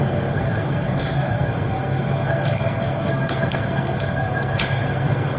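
Spray booth fans running with a steady hum, with a few light clicks and clinks now and then.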